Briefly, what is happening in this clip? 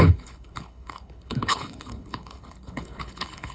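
Thick spackle-based texture paste being stirred together with acrylic paint in a plastic tub: soft, irregular scraping and squishing of the stiff paste against the tub wall.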